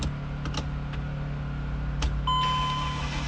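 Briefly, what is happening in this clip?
Mercedes Sprinter diesel engine being cranked by the starter without catching: a slow, pumping crank of a no-start engine.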